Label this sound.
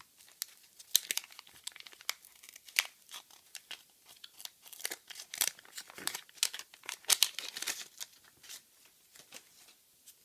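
wax paper wrapper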